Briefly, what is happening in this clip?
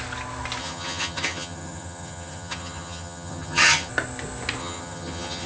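Scattered light clicks and taps, a few of them sharper, from small tools and parts being handled on a workbench during circuit-board prep, over a steady faint electrical hum.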